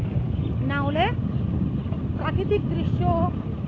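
A woman's voice speaking in short bursts over a steady low rumble that is most likely wind buffeting a phone microphone.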